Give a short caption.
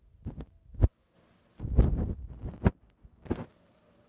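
Irregular knocks, bumps and rubbing of a handheld phone or camera being handled right at the microphone.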